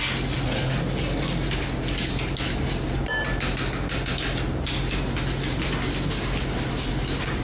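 Hand-held grater rasping a cured egg yolk over a bowl of pasta in many short, quick strokes, with a single sharp metallic clink about three seconds in.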